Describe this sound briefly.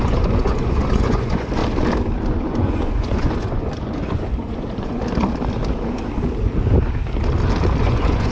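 Mountain bike running fast down a dirt trail, with wind rushing over the camera's microphone, tyre noise on the dirt and the bike clattering over the bumps.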